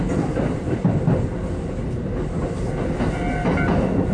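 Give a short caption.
Running sound inside a Kintetsu 5211 series motor car (Mo 5212).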